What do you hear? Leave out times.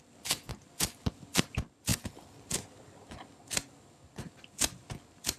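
Hands squeezing, scratching and pressing a giant donut-shaped foam squishy close to the microphone: a stream of irregular soft crackles and scratches.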